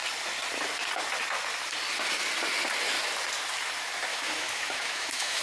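Bonsai scissors snipping twigs and leaves on a small satsuki azalea: a few quiet, sharp clicks, the loudest about five seconds in.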